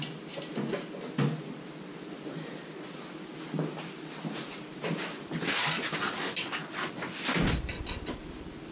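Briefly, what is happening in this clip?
Scattered knocks, clanks and rattles of tools and metal parts being handled.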